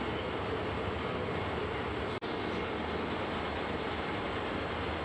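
Ship's hydraulic steering gear running, its electric pump motors making a loud, steady drone with a constant hum over a low rumble. The noise drops out for an instant about halfway through.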